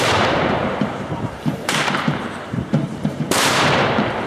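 Four flintlock musket shots with blank charges, irregularly spaced one to two seconds apart, each a sharp crack followed by a long fading echo.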